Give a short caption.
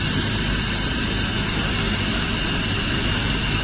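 Steady hum of running machine-shop machinery, with several steady whining tones over an even mechanical noise.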